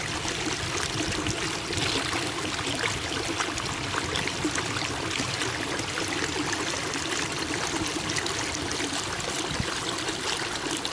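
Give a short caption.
Steady rushing and splashing of water along the hull of a moving kayak.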